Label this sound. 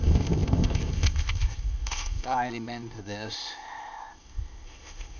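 wind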